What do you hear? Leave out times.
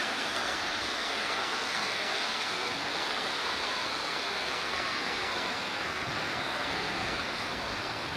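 Steady rushing of flowing river water, an even hiss with little low rumble.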